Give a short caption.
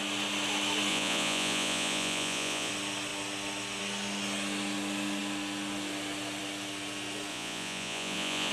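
Aircut handheld vacuum haircutting system running: a steady motor hum under rushing suction air that swells and fades several times.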